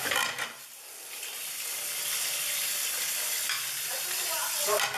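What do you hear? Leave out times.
Kitchen tap running a thin stream into a stainless steel sink while plates are scrubbed by hand, a steady splashing hiss.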